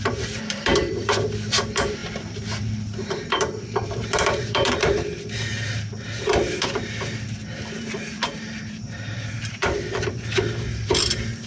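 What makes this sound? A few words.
ratchet wrench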